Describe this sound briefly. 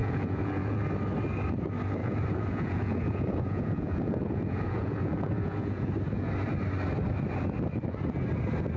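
Motorcycle riding at road speed: wind rushing over the microphone, with the engine running steadily underneath.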